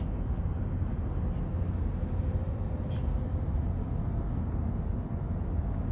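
Steady low rumble of open-air harbour ambience, with a faint steady hum on top.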